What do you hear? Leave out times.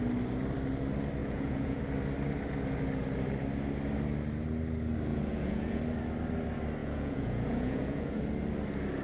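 CFMoto 500A quad's single-cylinder engine, heard close up from the rider, revving up and easing off over and over as the throttle is worked through mud.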